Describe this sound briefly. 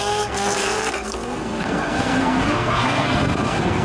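Drift cars' engines revving hard, rising and falling in pitch, with tyres squealing and skidding as they slide in tandem.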